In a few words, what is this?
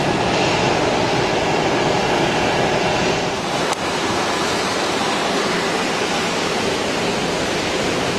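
jet engine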